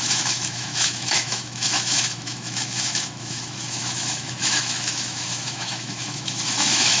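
Plastic packaging crinkling and rustling as a new laptop is unwrapped, with a sharp click about one and a half seconds in.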